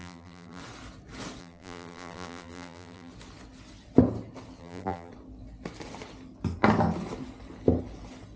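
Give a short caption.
Bubble wrap and a cardboard box rustling and crinkling as a bubble-wrapped radio is lifted out and handled, with several dull thumps as it is set on the desk.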